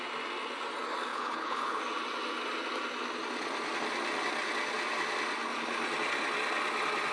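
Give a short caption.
Yonanas frozen treat maker running steadily, its motor humming and its blade grinding frozen pineapple and blueberries pushed down the chute with the plunger.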